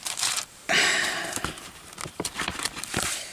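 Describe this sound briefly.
A clear plastic bag crinkling as it is picked up and handled, with small paper rustles and clicks, in two stretches.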